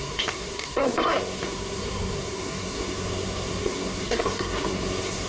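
A spoon clinking and tapping against a small bowl and a metal serving platter as orange segments are lifted out and set down: a few light clinks, the loudest cluster about half a second in and a few more near the end. A steady hiss with a faint high hum runs underneath.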